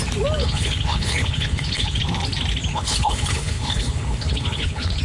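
Small birds chirping and trilling in short bursts over a steady low outdoor rumble.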